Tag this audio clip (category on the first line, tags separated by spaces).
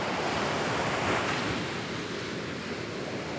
Soundscapes > Nature
seaside water soundscape wind natural portugal nature loop ambience waves relaxation saomiguel environmental ocean fieldrecording coastal shore sea azores foam praiadosmoinhos beach sand stereo marine surf